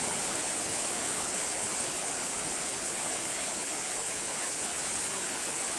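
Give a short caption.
Steady rushing air noise from an electric stand fan.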